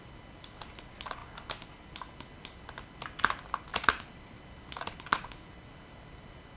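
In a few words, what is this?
computer keyboard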